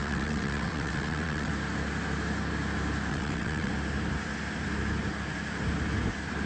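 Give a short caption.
Allis-Chalmers D19 tractor's six-cylinder engine running steadily at low speed while the front loader is worked.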